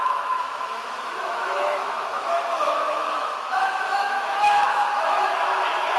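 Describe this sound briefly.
Voices calling and shouting in a large indoor swimming-pool hall during a water polo game.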